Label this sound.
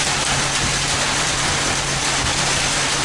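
background noise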